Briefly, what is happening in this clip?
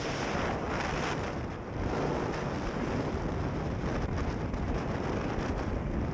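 Wind buffeting the microphone over a steady rush of water and engine noise aboard a boat underway.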